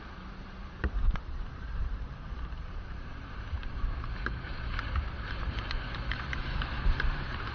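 Riding noise from a helmet-mounted action camera sealed in its waterproof case: a muffled, steady rumble of wind and road. A sharp knock comes about half a second in, and light taps are scattered through the second half.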